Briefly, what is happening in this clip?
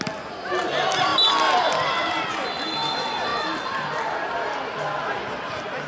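Children's and adults' voices shouting and calling across a football pitch, with a few sharp knocks of the ball being kicked.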